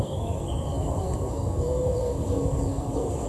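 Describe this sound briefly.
Birdsong in spring woodland.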